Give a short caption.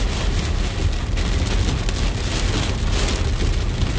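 Heavy rain hitting a moving car's windshield and roof, heard from inside the car as a steady hiss over a low road rumble.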